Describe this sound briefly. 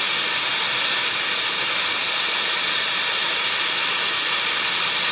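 Air-acetylene torch flame burning with a steady hiss, heating a tube joint for brazing.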